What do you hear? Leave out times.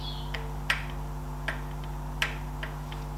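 Scattered light clicks and metal taps as a distributor is twisted and pressed by hand into its housing on a Ferguson TED20 engine, the part catching on the drive gear and not seating. A steady electrical hum runs underneath, with a few faint bird chirps.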